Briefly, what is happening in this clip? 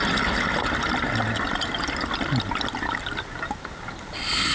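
Scuba diver breathing through a regulator underwater.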